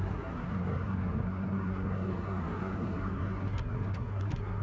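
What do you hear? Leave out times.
Car engine and road noise heard from inside the cabin while driving at speed: a steady low drone.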